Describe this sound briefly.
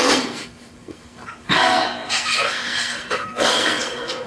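A woman breathing hard in a few separate noisy breaths, winded after a round of kettlebell swings.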